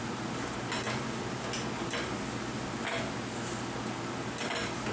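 A jack being pumped to raise the truck's front suspension, giving a sharp metallic click or double click with each stroke, about once a second, over a steady low hum.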